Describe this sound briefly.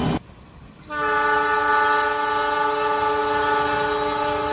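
Train horn sounding a chord of several steady tones in long blasts.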